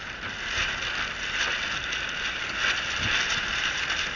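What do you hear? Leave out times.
Aboard a Lightning sailboat.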